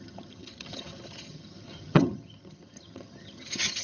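Handling noise as a freshly caught bass is dealt with in a jonboat: scattered small clicks and rustles, one sharp knock about two seconds in, and a short scratchy burst near the end.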